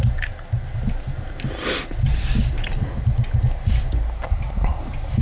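Computer keyboard keys being pressed: scattered, irregular clicks with soft low thuds.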